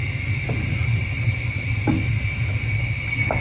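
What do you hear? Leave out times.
Wooden spoon stirring baked beans in a stainless steel saucepan, with a few faint knocks against the pot, over a steady kitchen hiss with a thin high tone.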